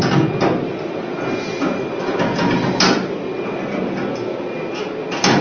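Two sharp knocks about two and a half seconds apart, with rustling and scuffling near the start.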